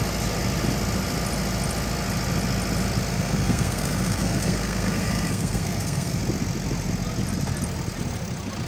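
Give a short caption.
A vehicle's engine running and the road noise of driving, heard from inside the cabin.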